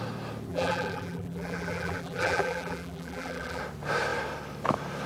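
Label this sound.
breathing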